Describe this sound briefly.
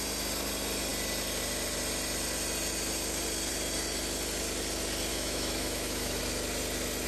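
Portable circular sawmill running steadily at speed, its engine-driven blade cutting along the length of a tulip poplar log.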